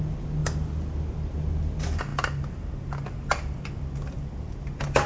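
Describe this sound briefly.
Hands handling peeled giant squid mantle on a plastic cutting board: scattered clicks and taps, about half a dozen.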